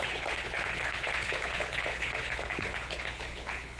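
Audience applauding after a talk: a short round of many irregular claps that fades out just before the end.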